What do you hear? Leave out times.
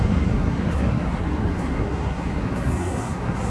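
Jet airliner engines running: a steady low rumble with a faint high whine that comes and goes, from an Airbus A380 on the runway and a narrow-body Airbus on final approach.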